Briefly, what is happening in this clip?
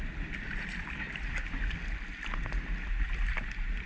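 Water lapping and splashing against a fishing kayak's hull while a small snook thrashes at the surface on the line, with wind rumbling on the microphone.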